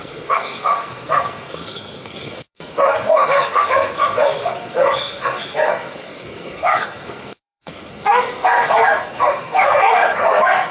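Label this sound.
dog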